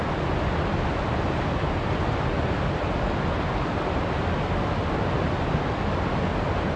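Steady rush of a small mountain river pouring over rocks in little cascades.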